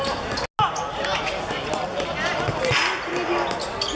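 Football being kicked and bouncing on an outdoor hard court, sharp thuds scattered among players' shouts and onlookers' chatter. A brief gap of silence about three-quarters of a second in, where the footage is cut.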